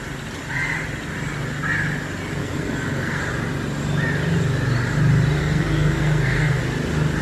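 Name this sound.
bird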